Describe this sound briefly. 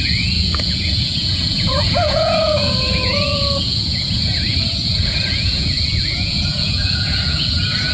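Early-morning outdoor chorus: many small birds chirping in short, rapid calls over a steady high buzz of insects.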